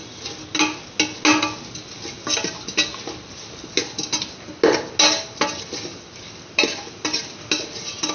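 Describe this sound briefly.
A spatula stirring and scraping against a stainless steel pot.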